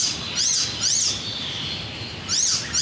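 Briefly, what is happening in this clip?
Songbirds chirping and singing.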